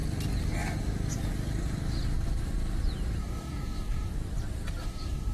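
Rural outdoor ambience: a steady low rumble with faint, short chirps of small birds, and a crow cawing once near the end.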